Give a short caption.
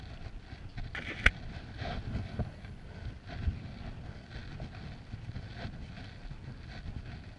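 Steady outdoor rumble with wind on the microphone and the faint steps of someone walking on wet paving.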